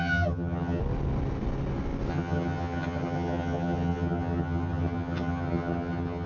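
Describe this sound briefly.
Bajaj Pulsar NS200 single-cylinder motorcycle cruising at road speed, its engine running steadily under heavy wind rush on the microphone.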